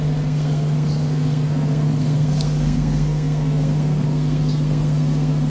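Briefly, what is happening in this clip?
Loud steady electrical mains hum, a buzz built on the odd harmonics of the 50 Hz supply, coming through the microphone and sound system.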